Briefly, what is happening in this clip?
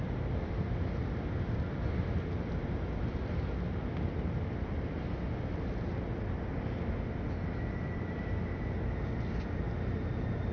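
Steady low rumble of city traffic.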